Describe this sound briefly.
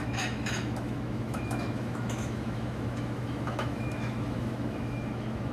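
Restaurant kitchen at work: scattered clinks and clatters of metal pans, ladles and plates over a steady low hum.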